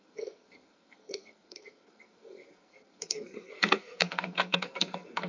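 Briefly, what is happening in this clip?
Computer keyboard being typed on in short bursts, with pauses and single key presses between them.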